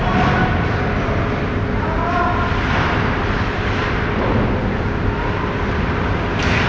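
Ice rink ambience: a steady low rumble with a faint hum, distant shouts from players and spectators, and two brief sharper noises about six and a half seconds in.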